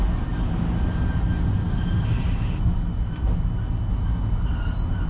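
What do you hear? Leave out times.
Streetcar running on its rails, heard from the driver's cab: a steady rumble of wheels on track and the running gear.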